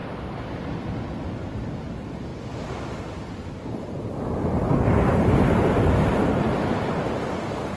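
Ocean waves breaking and washing up the beach. One wave swells louder a little past halfway, then fades away.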